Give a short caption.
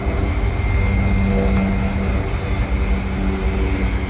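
A double-stack intermodal freight train of container well cars rolling past close by: a steady rumble of steel wheels on rail, with a thin, steady high-pitched whine over it.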